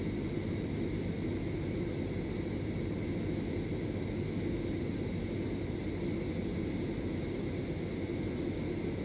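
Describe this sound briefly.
Steady cabin drone of a coach bus cruising on the highway: engine and road rumble with a constant low hum and a steady high whine above it.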